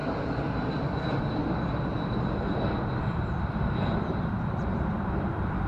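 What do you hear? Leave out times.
Jet airliner engines running steadily on the runway.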